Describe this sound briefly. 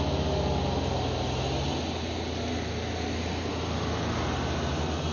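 Tractor engine running steadily as a low, pulsing drone.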